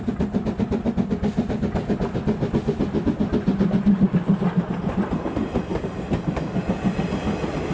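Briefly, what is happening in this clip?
Steam locomotive C11 325, a tank engine, and its 50-series passenger coaches running past on jointed track, the wheels clattering in a steady rhythm.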